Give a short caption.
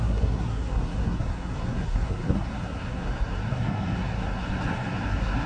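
Road traffic passing close by, several vehicles going by one after another with a low rumble and tyre noise that swells and fades.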